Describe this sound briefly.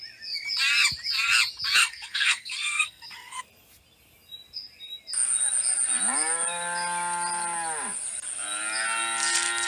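Farmyard ambience.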